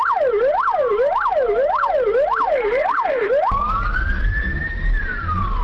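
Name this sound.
police siren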